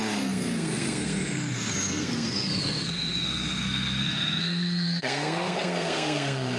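Diesel pickup engine revving and pulling away, with a high turbo whistle that falls steadily in pitch. After an abrupt cut about five seconds in, another engine revs up and down several times.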